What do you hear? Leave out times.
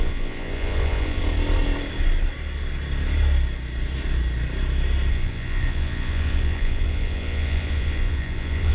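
Kawasaki KLX dirt bike's single-cylinder four-stroke engine running along a trail, heard from on the bike, its note rising and falling as the throttle opens and closes.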